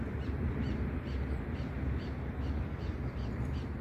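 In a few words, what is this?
bird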